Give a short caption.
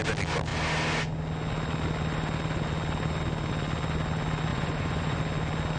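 Piper PA-28's piston engine and propeller droning steadily at takeoff power, heard inside the cockpit through the takeoff roll, liftoff and initial climb.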